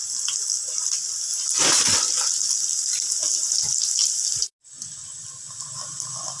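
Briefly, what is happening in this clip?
Red lentil fritters deep-frying in hot oil.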